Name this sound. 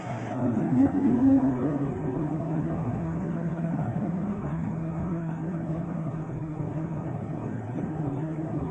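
truck engine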